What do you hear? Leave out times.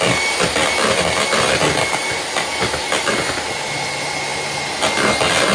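Moulinex electric hand mixer running steadily with a thin whine, its beaters whipping egg whites in a plastic bowl.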